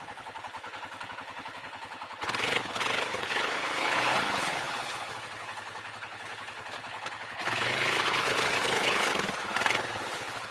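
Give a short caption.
Quad bike (ATV) engine working under load as it drives through a shallow creek, the revs rising and falling with several louder surges, over the noise of churned water.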